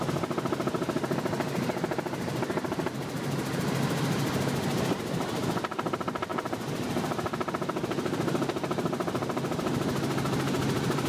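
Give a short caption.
Small Robinson helicopter in flight, heard from inside the cabin: a loud, fast, even rotor chop over a steady engine and gearbox hum.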